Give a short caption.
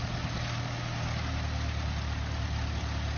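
Loud, steady engine noise: a low hum under a broad hiss.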